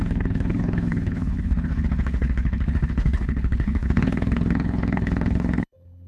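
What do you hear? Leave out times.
ATV engine running steadily close to the microphone.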